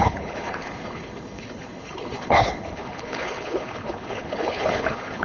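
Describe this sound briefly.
Mostly near silence, with faint handling sounds of fishing tackle being loaded.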